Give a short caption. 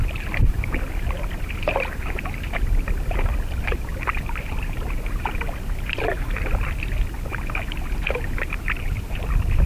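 Kayak paddle strokes: the blades dipping in and pulling through calm water, with scattered small splashes and drips. A steady high-pitched drone runs underneath.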